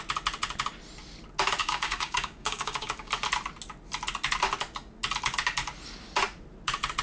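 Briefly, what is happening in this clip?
Typing on a computer keyboard.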